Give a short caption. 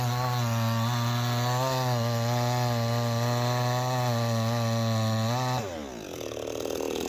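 Neo-tec NCS5800 58 cc two-stroke chainsaw running at high throttle while cutting wood, its engine note wavering as the chain loads and frees in the cut.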